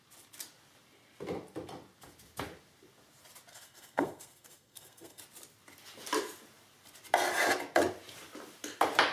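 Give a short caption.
Wooden cello rib and blocks being handled on a building frame, with steel F-clamps being set and tightened: irregular knocks, taps and clicks of wood and metal, with a few short scrapes.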